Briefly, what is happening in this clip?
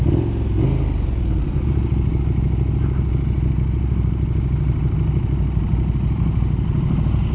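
KTM 1290 Super Duke GT's V-twin engine running at low speed.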